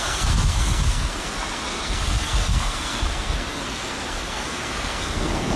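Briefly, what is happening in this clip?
Muddy floodwater rushing over sandstone rock in a steady, loud rush of water noise.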